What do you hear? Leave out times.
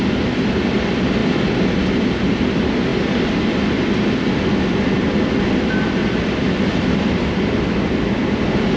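Steady road and tyre noise inside a Tesla's cabin while driving, a low rumble with no engine note from the electric drivetrain.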